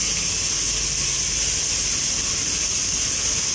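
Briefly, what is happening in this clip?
Chicken and vegetable skewers sizzling in a hot ridged grill pan while barbecue sauce is brushed on: a steady, even hiss.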